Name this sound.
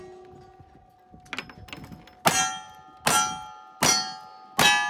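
gunshot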